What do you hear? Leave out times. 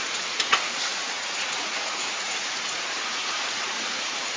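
A steady, even hiss like rain, with a few faint clicks.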